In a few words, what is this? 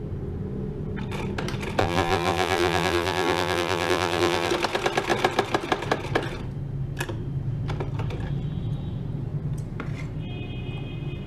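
sewing machine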